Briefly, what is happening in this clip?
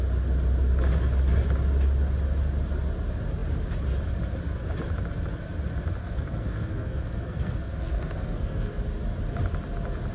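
Scania N94UD double-decker bus driving, heard from inside the saloon: a continuous low engine rumble with road noise that swells and eases, and a few short clicks and rattles.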